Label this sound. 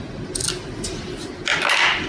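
scissors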